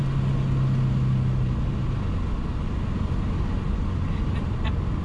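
Cabin drone of a 2020 Subaru STI's turbocharged 2.5-litre flat-four cruising on the highway, with steady road noise; the engine note steps down in pitch about two seconds in.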